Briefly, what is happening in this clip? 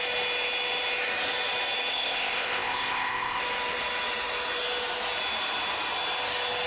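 Revlon One Step hair dryer and volumiser running steadily: a rush of blown air with a high motor whine on top.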